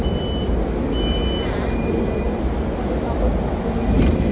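Hong Kong double-decker tram running along its street tracks, a steady low rumble of the car and wheels on the rails, with two short high beeps in the first two seconds.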